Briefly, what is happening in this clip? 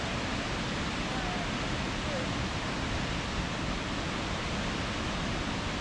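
Burney Falls waterfall plunging into its pool: a loud, steady rush of falling water.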